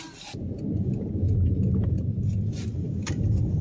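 Car driving slowly, heard from inside the cabin: a steady low engine and road rumble that comes up about half a second in, with a few light clicks.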